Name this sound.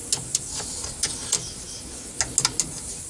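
clicks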